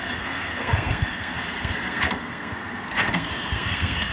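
Tascam 122 MKIII cassette deck rewinding: a faint, steady whir of the tape transport, with a couple of light clicks about two and three seconds in.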